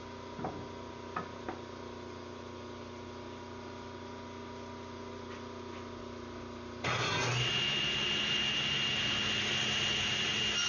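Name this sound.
table saw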